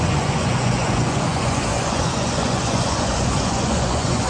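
Steady rushing noise with a low hum underneath, even throughout with no distinct strikes or changes.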